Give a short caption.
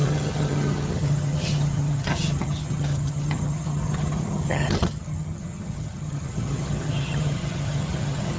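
A motor vehicle's engine running, its low hum shifting and sliding down in pitch.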